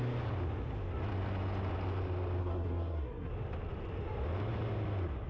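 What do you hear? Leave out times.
Vehicle engine running during a drive in traffic, with road noise; its pitch rises and falls several times as the vehicle speeds up and slows down.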